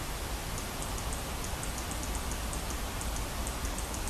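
Computer mouse scroll wheel ticking in quick irregular runs, over a steady low hum.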